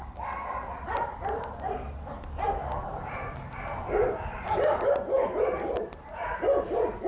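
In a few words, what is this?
dog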